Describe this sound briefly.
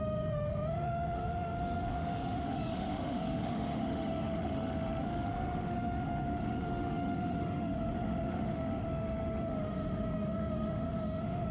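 Drone motors and propellers whining as heard by the drone's own onboard camera microphone: a steady high-pitched hum over rushing air.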